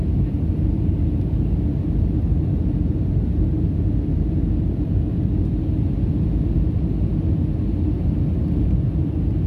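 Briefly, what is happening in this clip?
Steady low rumble of a Boeing 737-400's CFM56-3 jet engines and rushing air heard inside the passenger cabin, even in level throughout.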